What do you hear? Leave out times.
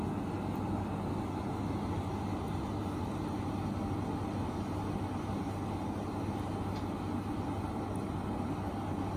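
Fan heater running: a steady hum and whir from its blower.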